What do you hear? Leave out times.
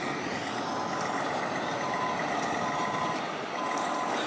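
Heavy diesel tow trucks running, with a back-up alarm beeping repeatedly as one of the rotator wreckers reverses.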